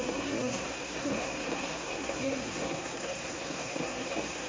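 KitchenAid stand mixer running at a steady speed, its motor giving a steady whine as the beater turns in the stainless steel bowl.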